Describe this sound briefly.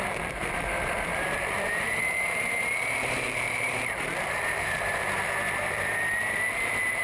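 Supercharged race boat engine running hard at speed, heard from onboard, its pitch rising and falling and wobbling with the throttle, over a steady rush of water spray.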